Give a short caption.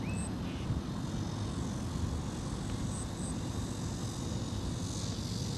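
Outdoor ambience.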